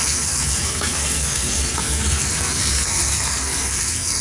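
Salmon frying in hot oil in an outdoor pan, a steady sizzle with a few faint pops, over a low rumble.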